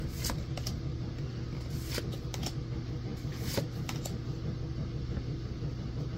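A small stack of Pokémon trading cards being flipped through by hand, one card slid from the back to the front at a time, giving soft, irregular card clicks and slides over a low steady hum.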